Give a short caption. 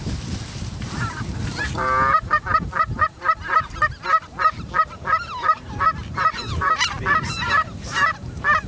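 Geese calling in a chorus of honks and high yelps.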